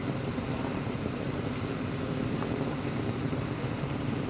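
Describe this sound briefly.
Delta II rocket's engines during ascent, a steady low rumble heard from far off.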